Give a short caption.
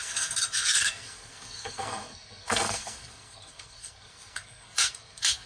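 Small metal folding pocket stove being handled and unfolded.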